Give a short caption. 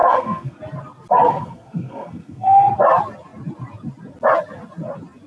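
A dog barking, about six short barks at uneven intervals.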